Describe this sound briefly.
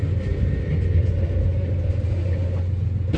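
Diesel locomotive running while freight cars roll slowly during a yard switching move, with a steady low engine drone.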